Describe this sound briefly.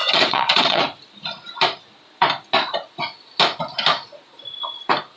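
Wooden spatula scraping and knocking against a nonstick frying pan as a thick, stiffened paneer and milk-powder barfi mixture is stirred, in irregular clusters of strokes with short pauses.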